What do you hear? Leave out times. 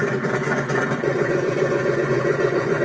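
Beier SFR-1-HL sound module in a Tamiya RC Sherman tank playing a simulated tank engine through its speaker: running steadily and revving up and back down several times as the transmitter stick is moved.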